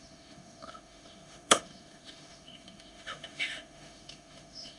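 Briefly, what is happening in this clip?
Small scissors cutting paper in short snips around a small stamped image: quiet, irregular clicks of the blades closing, some sharper than others.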